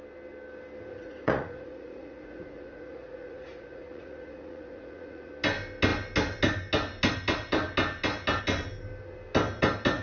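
Hammer knocking on the sofa's welded steel-tube frame, chipping slag off a freshly laid weld seam. One sharp knock comes about a second in, then two fast runs of ringing metal blows, about five a second, in the second half.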